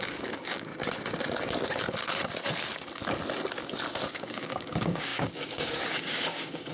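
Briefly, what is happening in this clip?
Plastic shrink-wrap on a box of trading cards being torn and pulled off, a run of irregular crinkles and crackles.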